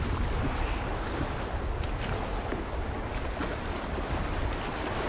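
River water rushing through a rapid around a canoe, a steady dense wash, with heavy wind rumble on the microphone.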